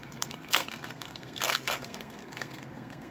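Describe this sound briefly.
A trading-card pack wrapper crinkling and crackling as it is handled and opened.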